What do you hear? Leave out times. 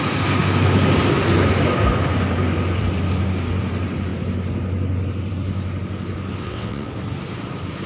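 Road traffic: engines of passing vehicles swelling and fading.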